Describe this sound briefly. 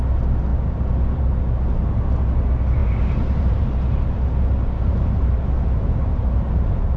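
MAN truck driving along, its engine and road noise a steady low drone that holds even throughout.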